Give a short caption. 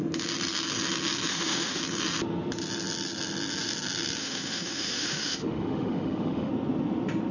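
Electric arc welding on a Damascus steel billet.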